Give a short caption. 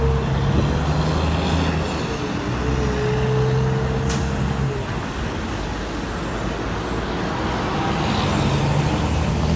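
Semi truck's diesel engine pulling away under load, its pitch stepping as it goes through the gears.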